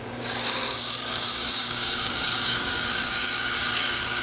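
100-grit sandpaper pressed against a wooden sphere spinning on a small lathe: a loud, steady hiss that starts about half a second in, over the lathe motor's steady hum.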